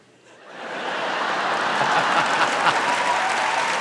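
Studio audience laughing and applauding. It swells in from a brief hush during the first second, then holds steady.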